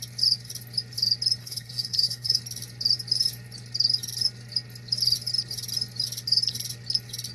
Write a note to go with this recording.
Pet Crickets for my pet frogs floating on an island above my carnivorous pet fish